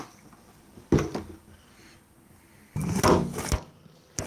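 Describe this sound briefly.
Handling noise close to the microphone as the camera is moved: scattered light clicks.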